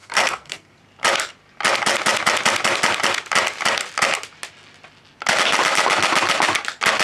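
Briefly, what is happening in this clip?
Tokyo Marui MP5A3 airsoft gun firing BBs: a few single semi-auto shots.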